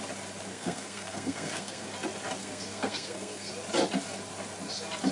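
Puff puff dough balls frying in hot oil in an electric deep fryer, a faint sizzle with irregular light taps and scrapes as a utensil turns them in the fryer basket.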